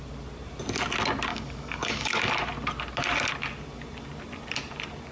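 Ice cubes clinking and rattling against a ribbed drinking glass as a straw stirs an iced coffee: a few bursts of clinks over about three seconds, then a few single clicks.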